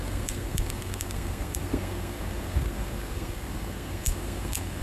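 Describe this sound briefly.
5 mm magnet balls snapping together: sharp, bright clicks, singly or in quick pairs, at irregular intervals with quiet gaps between, as ring-shaped units of balls are pressed onto a larger magnet-ball shell.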